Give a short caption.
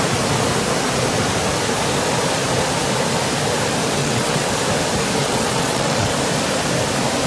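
Waterfall pouring steadily: a loud, even rush of falling water.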